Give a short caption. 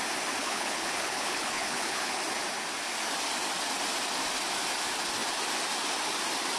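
A small mountain waterfall pouring over rock into its pool: a steady rush of water noise.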